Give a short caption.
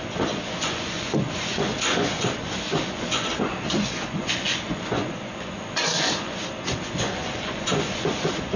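Scattered sharp clicks and taps of kitchen things being handled on a table: plastic containers and lids.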